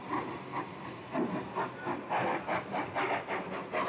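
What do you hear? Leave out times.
Steam cog locomotive No. 4 of the Manitou and Pikes Peak Railway, built by Baldwin in 1897, working with steam hissing and uneven exhaust chuffs.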